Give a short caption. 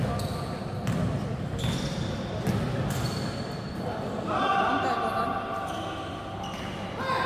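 A basketball bouncing on a hard indoor court, mixed with players' voices calling out, echoing in a large gym hall.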